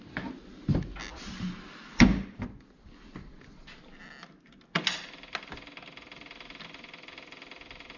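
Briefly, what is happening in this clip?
A few handling clicks and knocks.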